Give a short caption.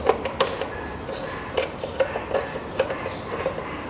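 Irregular sharp metallic clicks and taps from a small socket tool fastening the bolts of a plastic engine cover.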